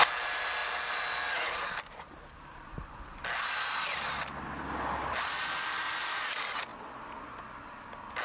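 Cordless drill boring holes through a PVC pipe, running in four short bursts with pauses between them as the bit is moved along the pipe. A sharp knock comes just before the first burst.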